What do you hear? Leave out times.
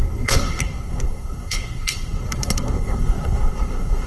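Oil filter cutter's pointed cutting wheel scoring the steel canister of a spin-on oil filter as the canister is turned round by hand.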